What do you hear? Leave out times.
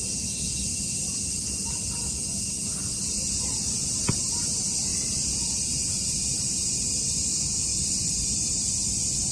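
Steady high-pitched chorus of insects, with three short sharp clicks.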